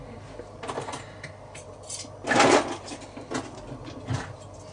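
Kitchen handling noises: a few light knocks and clicks, with one louder, longer clunk about two and a half seconds in.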